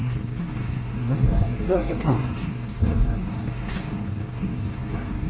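An engine running steadily at idle, with a low even hum. A few words of speech come in briefly about halfway through, and there is a low knock just after.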